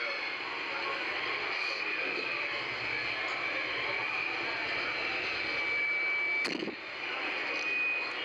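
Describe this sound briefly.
Voices in a crowded room heard through a steady, loud rushing noise. Thin, high, held tones come and go several times.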